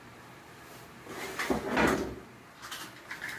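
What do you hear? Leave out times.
Kitchen utensils and bowls being handled on a counter: scattered light clicks and clatters.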